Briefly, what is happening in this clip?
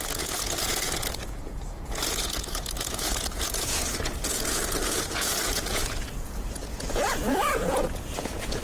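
Zipper and rustling of a thermal food-delivery backpack being opened and its contents handled, a run of irregular scrapes and crinkles, while checking whether a drink inside has spilled.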